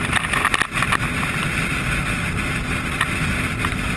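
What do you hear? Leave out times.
A rigid inflatable boat's 90 hp outboard motor running under way, a steady drone.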